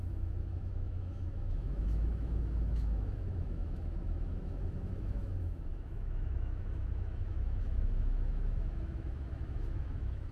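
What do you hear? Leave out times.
Interior of an airport apron shuttle bus on the move: engine and road noise in a steady low rumble.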